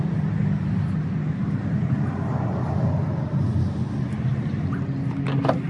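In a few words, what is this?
engine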